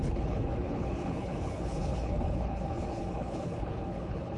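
Subway train running, heard from inside the carriage: a steady low rumble with a faint steady tone and a few light clicks over it.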